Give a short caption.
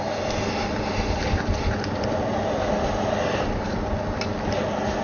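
Household steam iron pressed and slid over a crochet lace motif on a padded surface: a steady low hum and soft rubbing, with a few light clicks.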